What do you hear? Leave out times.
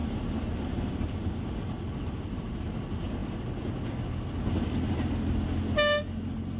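Bus engine and road noise heard from inside the cabin of a moving APSRTC express bus.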